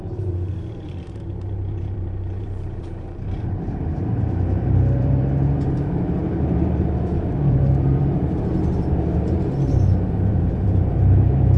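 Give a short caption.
Mercedes-Benz O 530 Citaro bus engine and ZF automatic gearbox heard from inside the passenger cabin.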